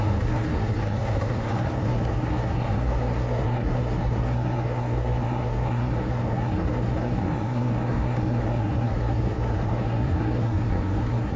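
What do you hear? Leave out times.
Piper PA-28's single piston engine and propeller running steadily on final approach, heard from inside the cockpit as an even drone.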